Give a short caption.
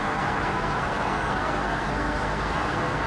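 Class 158 diesel multiple unit running as it approaches, a steady low engine rumble with a faint hum.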